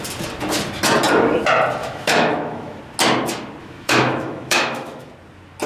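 A fist pounding on a new steel one-piece floor pan to force it down into place in a 1967 Ford Mustang convertible body: about seven sharp knocks, roughly one a second, each with a short ring.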